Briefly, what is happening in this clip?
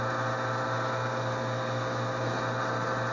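Steady hum of a small electric motor, holding several constant pitches.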